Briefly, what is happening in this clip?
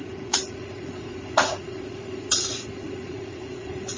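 A metal spatula scraping and clanking against a stainless-steel wok as rice vermicelli with cabbage and carrot is stir-fried, about six separate strokes.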